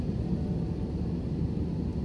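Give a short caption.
Airbus A321 cabin noise from a window seat.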